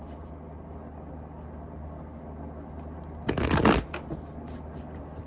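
A deck of tarot cards being shuffled by hand: one short, dense burst of shuffling about three and a half seconds in, followed by a few faint card clicks, over a steady low hum.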